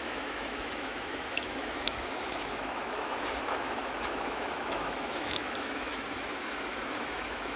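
Steady rushing background noise, with a few faint soft clicks from a person mixing rice by hand and chewing.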